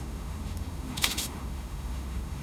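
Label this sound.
paintbrush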